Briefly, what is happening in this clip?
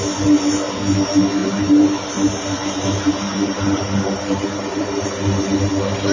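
Lockheed C-130J Hercules turboprop engines and propellers running as the aircraft taxis, a steady hum with a low, slightly pulsing undertone.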